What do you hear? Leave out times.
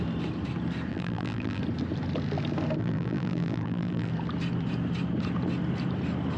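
Wind buffeting the microphone and water lapping at a kayak's hull, with scattered small ticks and a steady low hum underneath.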